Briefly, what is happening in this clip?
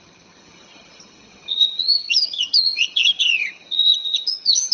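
Oriental magpie-robin singing: about six short phrases of quick, high whistled notes, many sweeping downward.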